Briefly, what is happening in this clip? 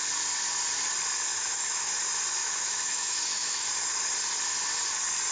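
Old bench-mounted motor running a spinning abrasive wheel.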